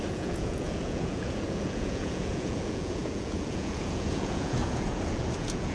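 Ocean surf breaking and washing against the rocks of a jetty, a steady rushing, with wind rumbling on the microphone.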